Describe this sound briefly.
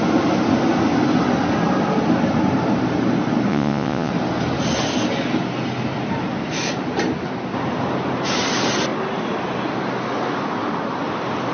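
Green BVB tram train passing close by on a curve.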